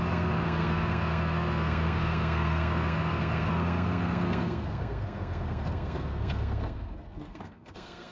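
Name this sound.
tractor engine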